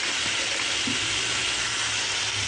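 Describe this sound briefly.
Chicken pieces sizzling in hot oil in a frying pan as they are sautéed with ginger, onion and garlic, a steady frying hiss with scattered sharp clicks.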